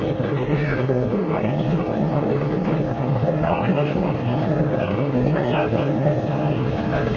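Elevated subway train running along the track, a steady loud rumble of wheels and car heard from inside the train.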